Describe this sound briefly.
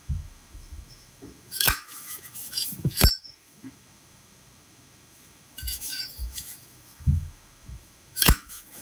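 Zippo windproof lighter's hinged metal lid flicked open and snapped shut: four sharp metallic clicks, each with a faint ring. After the last click comes a brief cluster of scraping and knocking as the lighter is handled.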